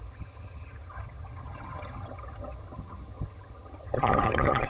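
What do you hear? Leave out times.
Scuba regulator breathing underwater.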